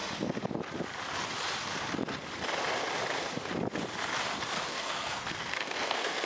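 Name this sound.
wind noise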